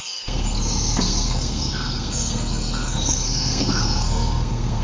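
Small birds chirping in many quick, high-pitched calls over the low, steady hum of an engine.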